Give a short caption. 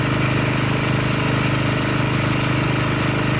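Pressure washer running steadily with the hiss of its spray, rinsing a foam pre-wash off a car.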